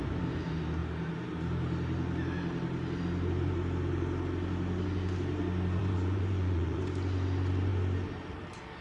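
A boat engine idling: a low, steady rumble that falls away sharply about seven and a half seconds in.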